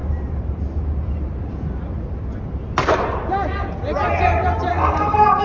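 A single sharp crack of a cricket bat striking the ball about halfway through, ringing briefly in the large domed hall, followed by several players shouting.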